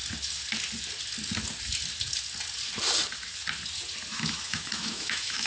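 Light, scattered clicks of a steel screwdriver prying at the metal gears and shaft of an opened electric drill, with a brief scrape about halfway through.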